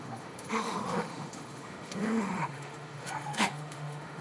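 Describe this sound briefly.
Dogs scuffling in rough play: one dog growling while another whimpers, in several short bouts.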